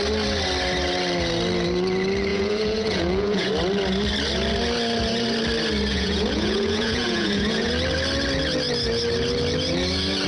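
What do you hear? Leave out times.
Sport motorcycle engines revving hard during stunt riding, the pitch climbing and dropping again and again, with tyres squealing on the pavement.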